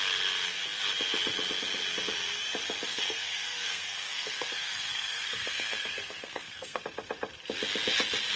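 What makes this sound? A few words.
hammer drill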